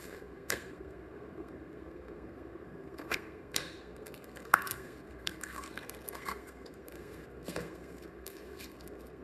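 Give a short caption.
Slime squeezed and kneaded between the fingers, giving irregular sticky pops and crackles, with small clusters of them and quiet gaps between.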